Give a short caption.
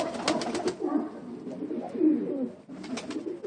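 Several domestic pigeons cooing steadily.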